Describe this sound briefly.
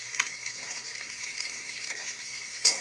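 Potato sticks sizzling in hot oil in a metal kadai.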